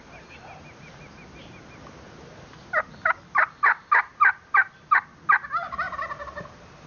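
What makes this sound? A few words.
turkey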